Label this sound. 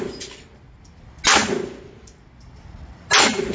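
gunshot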